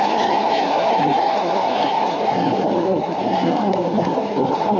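Steady wind noise on the microphone, with water lapping and gurgling against the bass boat's hull.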